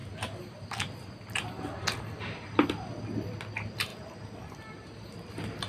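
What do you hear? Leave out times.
Close-up eating sounds: a man chewing a mouthful of rice and pork curry, with wet mouth smacks and short clicks at irregular intervals, and his fingers squishing rice and curry together as he mixes them.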